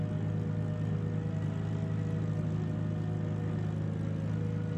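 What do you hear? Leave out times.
Supermarine Spitfire's V12 piston engine running steadily with its propeller turning.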